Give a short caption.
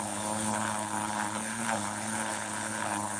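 A few faint clicks.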